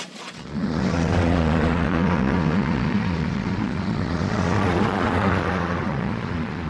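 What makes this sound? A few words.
car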